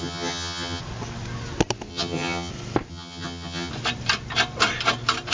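Hand tools on a Jeep exhaust pipe at its clamped slip joint: two sharp knocks about one and a half and two and a half seconds in, then a run of quick metal clicks, about four a second, as the pipe is worked onto the joint. A low steady hum runs under the first half.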